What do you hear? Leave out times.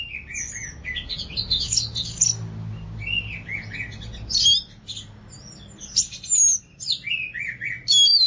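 Orange-headed thrush (anis merah) singing: a continuous run of quick, varied whistled phrases and chatters, many sliding up or down in pitch.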